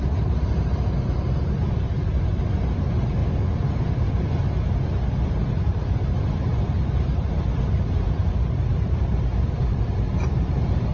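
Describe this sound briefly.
Steady low road rumble of a vehicle cruising at highway speed, heard from inside the cab.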